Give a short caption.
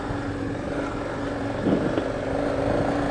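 KTM adventure motorcycle engine running steadily under load up a dirt climb, with road and wind noise.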